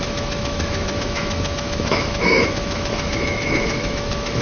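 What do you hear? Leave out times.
Steady hiss with a constant thin whine, the self-noise of a low-quality camera's microphone.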